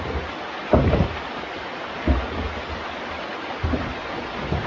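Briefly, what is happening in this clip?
Creek water running steadily, with irregular thumps and knocks as an old water tank is shoved and rolled in the creek bed.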